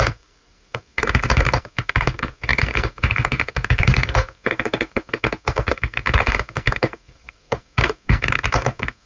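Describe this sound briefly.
Typing on an AULA F75 mechanical keyboard with factory-lubed linear switches and five layers of internal padding: fast runs of keystrokes, broken by a few short pauses.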